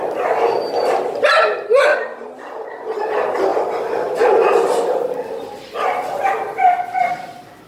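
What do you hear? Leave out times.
Dogs barking over one another in shelter kennels, a continuous din with a few short lulls.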